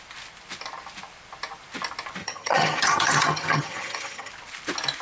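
Half-inch torque wrench ratcheting on a Centerlock lockring tool while tightening a Shimano disc rotor lockring: a quick run of metallic ticks about three seconds in, with a few lighter ticks before and after.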